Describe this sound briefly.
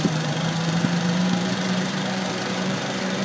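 An engine running steadily, its pitch dipping and rising slightly at times.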